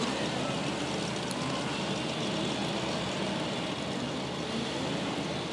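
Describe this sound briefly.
Tough-truck race vehicle's engine revving hard as it accelerates away across the dirt arena track.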